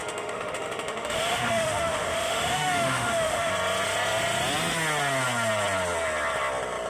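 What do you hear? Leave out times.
Small two-stroke engine of a China-made Goped-style stand-up scooter running through an aftermarket non-DD expansion-chamber pipe. It runs steadily.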